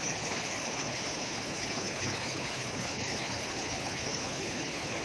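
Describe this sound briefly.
Fast water rushing through a concrete sluice-gate channel: a steady, even rush.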